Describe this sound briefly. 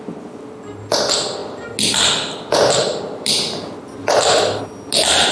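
Slow walk of hard-heeled shoes on a ceramic floor tile: about nine sharp heel clicks, each with a short ringing tail.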